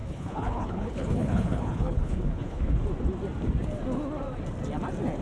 Anshusajikicho, Yamashina Ward, Kyoto, Kyoto Prefecture, Japan - 201811241756 JR Yamashina Station Roundabout Train Crossing
Title: 201811241756 JR Yamashina Station Roundabout Train Crossing
Date: 201811241756
Recorder: Zoom F1
Microphone: Roland CS-10EM
Location: Yamashina, Kyoto, Japan
GPS: 34.992086, 135.817323
Content: trains crossing people conversation japanese traffic yamashina jr old man young woman binaural japan